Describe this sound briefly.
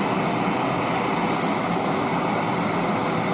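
Handheld gas blowtorch burning with a steady hiss, its flame heating the cast cylinder of a seized engine block.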